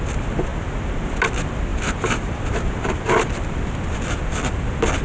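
A run of short, irregular scratching and rustling clicks, loudest about three seconds in, over a steady low hiss.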